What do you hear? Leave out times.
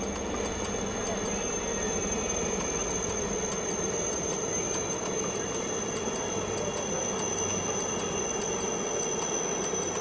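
A formation of helicopters flying past overhead: a steady high turbine whine over a dense, continuous rush of rotor and engine noise.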